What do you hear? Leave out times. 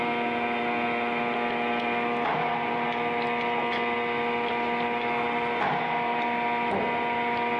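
Clausing Boravia SUS63H2000 engine lathe running at a steady speed: a constant whine made of many pitches at once, with occasional light clicks.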